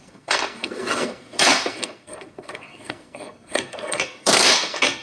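Metal tools and chainsaw crankcase parts handled on a workbench: a handful of short scrapes and clunks, several close together near the end.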